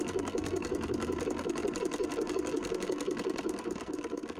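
White Peerless VS1 vintage sewing machine running at speed: a rapid, even clicking of the needle and shuttle mechanism, about eight stitches a second, over a low hum, tapering off near the end.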